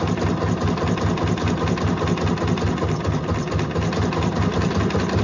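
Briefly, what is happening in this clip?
BERNINA sewing machine sewing a zigzag stitch over a thin cord to make a couched tendril.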